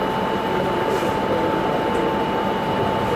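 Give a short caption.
Steady machine noise: an even hiss with a constant whine held on two pitches.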